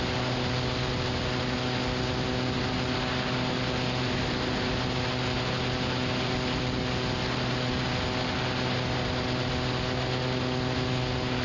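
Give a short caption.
Cessna 180's six-cylinder piston engine and propeller droning steadily in flight, at a constant pitch, mixed with a steady rush of airflow on a camera mounted on the wing.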